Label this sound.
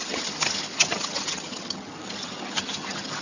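rustling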